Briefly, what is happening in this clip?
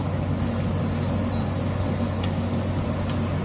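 Steady low mechanical hum, like an idling motor, under a constant high hiss, with no call from the animal.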